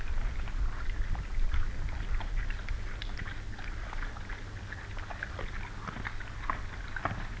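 Red deer and wild boars feeding: irregular small crunches and rustles in the feed and dry leaf litter, over a low steady hum.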